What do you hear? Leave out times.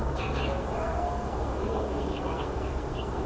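Birds calling with short, scattered chirps over a steady low background rumble.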